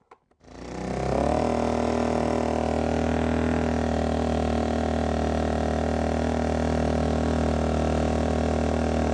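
Impax IM800i inverter generator's small 40cc four-stroke petrol engine starting up about half a second in, after a few light clicks, then running steadily at an even speed. It is running properly after being taken apart and reassembled.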